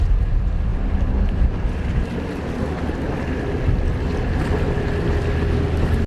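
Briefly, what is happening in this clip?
Racing jet skis' engines whining out on the water, mixed with heavy wind rumble on the microphone.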